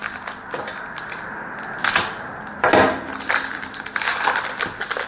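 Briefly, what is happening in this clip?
Trading card pack wrapper being torn open and crinkled while the cards are handled, making a run of short crackles and rustles.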